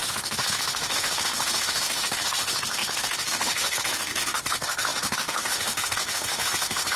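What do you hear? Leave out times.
Water sloshing inside a capped plastic baby bottle as it is shaken, in several bouts with short pauses between them.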